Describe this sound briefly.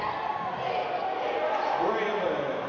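Basketball game in a gym: sneakers squeaking on the hardwood court and a ball dribbling, with many short squeaks, over a steady hum of crowd voices in the large hall.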